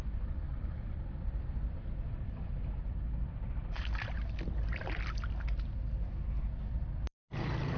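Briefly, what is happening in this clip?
Steady low rumble of wind on the microphone aboard a small fishing boat at sea.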